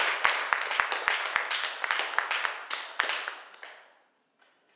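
Small audience applauding, the claps thinning out and dying away about four seconds in.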